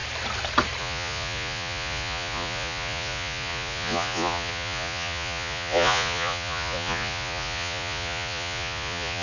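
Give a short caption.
Koi pond water running and trickling steadily over a low steady hum, with a few short sharp sounds breaking through.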